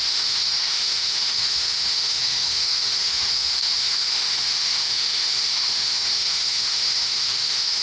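Garden-hose spray nozzle showering water onto a 1045 steel hammer head and splashing into a bucket of water, a steady hiss: the hammer is being quenched to harden it.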